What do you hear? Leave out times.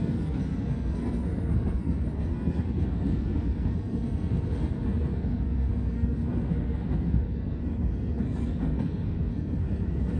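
Freight train cars, covered hoppers and tank cars, rolling past: a steady rumble of steel wheels on the rails.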